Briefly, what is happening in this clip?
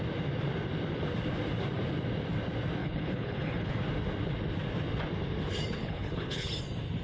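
Loaded 3'6" narrow-gauge iron-ore hopper wagons rolling past with steady rumble and wheel squeal.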